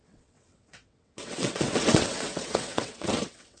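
Plastic bag of polyester fiberfill crinkling and rustling as a handful of stuffing is pulled out of it. It starts about a third of the way in after a near-silent stretch and lasts about two seconds, full of small crackles.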